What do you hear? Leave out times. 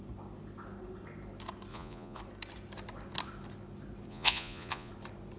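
Sony HDR-CX405 camcorder being handled as a battery is slid into its compartment and the plastic battery cover is snapped shut.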